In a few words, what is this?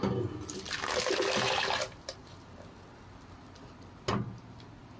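liquid pouring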